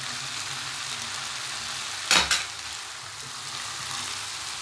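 Macaroni and vegetables sizzling in a hot frying pan while being stirred with a silicone spatula, a steady hiss with one sharp knock about halfway through.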